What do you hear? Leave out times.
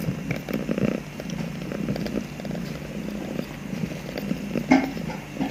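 Nursing mother cat purring steadily. A few brief sharper sounds stand out.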